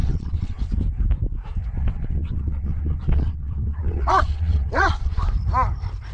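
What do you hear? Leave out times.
Dogs barking at play.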